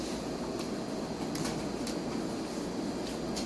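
Steady room noise with a few faint short clicks, about one and a half, two and three and a half seconds in.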